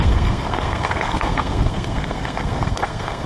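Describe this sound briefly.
Bicycle tyres crunching over a packed-dirt trail, with scattered ticks and rattles and low wind rumble on the microphone.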